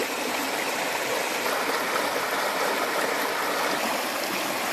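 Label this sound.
floodwater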